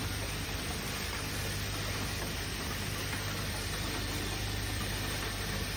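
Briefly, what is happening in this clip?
Steady running noise of an automatic hinge assembly machine: a constant low hum under an even hiss, with no distinct clacks or strikes standing out.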